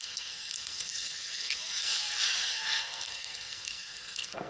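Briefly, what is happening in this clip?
Torx screwdriver backing out the tail-light screws: scattered small metallic clicks and scrapes over a steady hiss.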